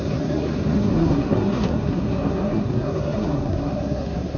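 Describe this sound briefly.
Diesel engine of a TerraGator 8133 self-propelled slurry applicator running steadily under load, pulling a 5.8 m slurry injector through grain stubble.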